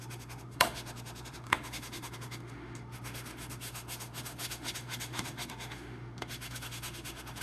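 A coin scratching the coating off a Cash Explosion scratch-off lottery ticket in rapid short strokes. There are two sharp clicks about a half and one and a half seconds in.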